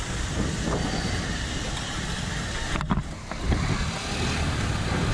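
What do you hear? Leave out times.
Road traffic noise from cars and other motor vehicles passing on the road, with a vehicle horn tooting.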